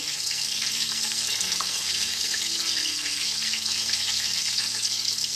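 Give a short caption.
Sliced onions frying in hot oil in a large pot: a steady, even sizzle.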